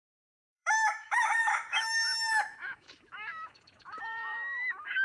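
Fowl calling: a loud cry of held, pitched notes starts about a second in, followed by quieter, shorter calls and one more held note near the end.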